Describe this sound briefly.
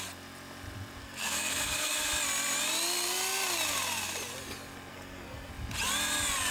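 Power drill running in four bursts, its pitch sagging and rising again as it bites and frees, over a steady low hum. The last burst is the longest and loudest.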